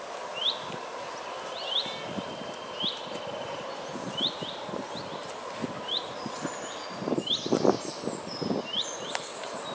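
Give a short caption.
Woodland birdsong over a steady rush of running water.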